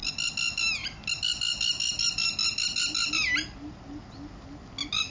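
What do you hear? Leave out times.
A bird calling in quick runs of repeated notes.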